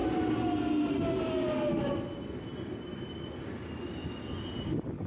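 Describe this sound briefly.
London Underground 1996 stock Jubilee line train braking to a stop at the platform.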